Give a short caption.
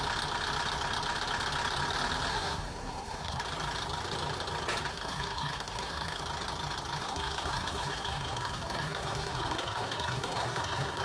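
Kokuchi KiHa 200 railcar's DMH17C straight-eight 17-litre diesel engine idling steadily, heard from inside the car through an open floor hatch.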